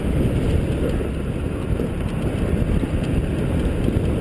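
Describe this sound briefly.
Steady rush of wind buffeting an outside-mounted camera and road noise as a 2002 Chevrolet Silverado pickup drives at speed over a snow-covered road.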